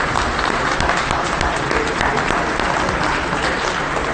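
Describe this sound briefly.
Audience applauding.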